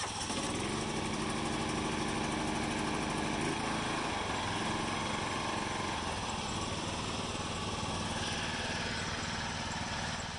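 A 1996 John Deere LX176's 14 hp Kawasaki single-cylinder OHV engine running steadily on choke, on years-old gas, at its first start after sitting for several years.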